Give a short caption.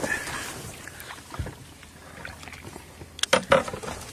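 Water splashing and sloshing as a large catfish, over 100 kg, wallows at the surface against the side of a boat.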